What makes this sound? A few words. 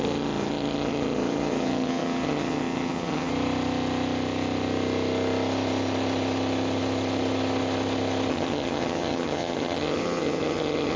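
race car engine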